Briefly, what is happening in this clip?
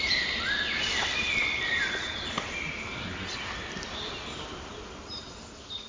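Songbirds singing in woodland: several overlapping songs of high thin notes and whistled phrases sliding downward.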